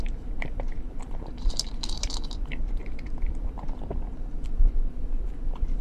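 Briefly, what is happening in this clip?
A cat crunching dry kibble, in runs of crisp crunches with short pauses between them.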